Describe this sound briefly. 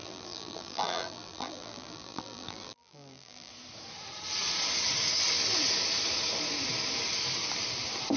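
Food frying in hot oil in a wok over a wood fire.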